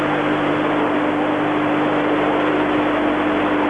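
Steady stadium crowd murmur and hiss on an old television broadcast recording, with a constant low hum running under it.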